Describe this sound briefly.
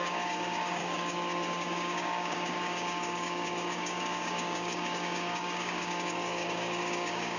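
Countertop blender motor running steadily as clarified butter is drizzled in through the lid opening, emulsifying egg yolks into hollandaise.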